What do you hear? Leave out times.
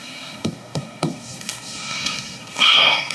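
Light plastic clicks and taps from handling a Karma water bottle and working its push-down powder cap.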